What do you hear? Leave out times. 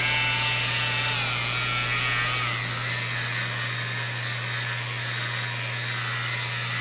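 Electric rotary polisher running with a high whine that wavers slightly in pitch, polishing the blended clear coat to take out the roughness where it tapers.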